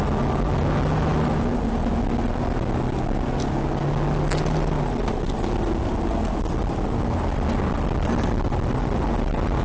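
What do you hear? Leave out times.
A BMW 120d's four-cylinder turbodiesel engine heard from inside the cabin while lapping a circuit, its note rising and falling with throttle and gear changes over steady road and tyre noise.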